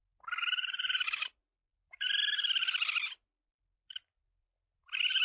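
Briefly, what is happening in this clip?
Repeated calls of an Asian palm civet (musang pandan), a lure recording for calling in wild civets.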